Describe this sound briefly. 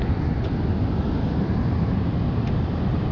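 Steady rush of water pouring over a dam spillway and churning in the whitewater below.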